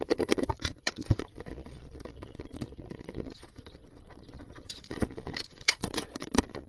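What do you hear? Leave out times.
Ratchet and socket clicking in quick irregular runs as the 8mm bolts of the air-suspension compressor cover are undone, with knocks and rattles from handling the cover and bolts.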